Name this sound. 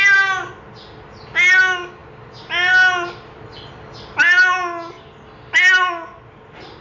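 cat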